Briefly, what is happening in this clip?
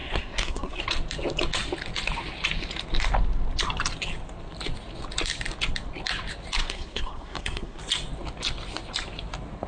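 Close-miked chewing and wet mouth smacking as large boiled prawn meat in chili sauce is bitten and eaten, with many irregular sharp clicks.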